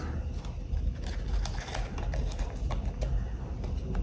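Small irregular clicks and light paper crinkling from a double-edge razor blade being handled and slid into its paper wrapper.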